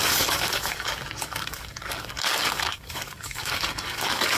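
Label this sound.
plastic bag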